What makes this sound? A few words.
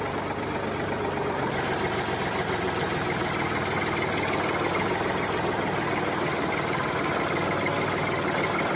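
engine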